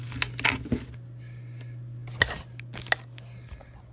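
Small hard parts and a plastic packaging bag being handled: a few sharp clicks and light plastic rustling, the clicks loudest a little past halfway, over a steady low hum.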